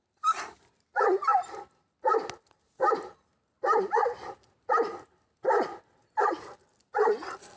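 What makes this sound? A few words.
dog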